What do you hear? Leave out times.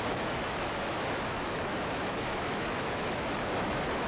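Steady, loud rushing hiss on a gliding FPV plane's onboard audio, with no motor sound: the motor is idle while the plane dives.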